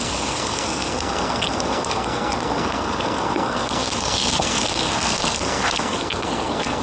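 Beef ribeye sizzling steadily in a hot pan, with a few light clicks about halfway through.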